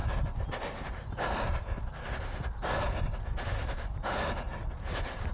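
A runner breathing hard mid-run, a heavy breath about every one and a half seconds, over a low rumble.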